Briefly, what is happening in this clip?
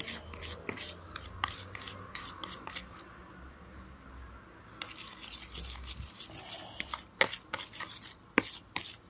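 Metal teaspoon stirring a thick, sticky mix of dish soap and baking soda in a plastic container, scraping and clicking against the sides in quick irregular strokes.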